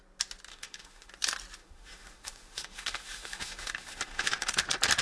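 Crinkling of a Keto Chow powder packet as it is tipped and shaken to pour its powder into a stainless steel mixing bowl. A rapid run of crackles grows denser and louder toward the end.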